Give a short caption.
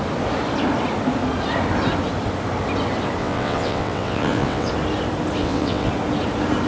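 Outdoor park ambience.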